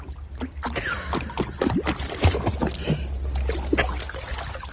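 A puppy paddling through a garden pond, the water splashing and sloshing irregularly around it, with a small fountain trickling into the pond.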